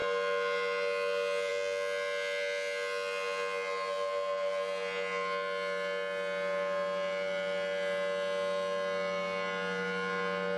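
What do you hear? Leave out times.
Pole-mounted outdoor warning siren sounding a steady, unbroken tone.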